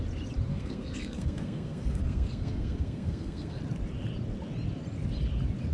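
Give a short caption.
Seashore ambience.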